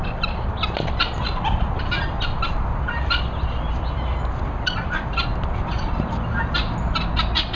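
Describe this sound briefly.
Farmyard birds calling: many short squawks and chirps throughout, over a steady low rumble.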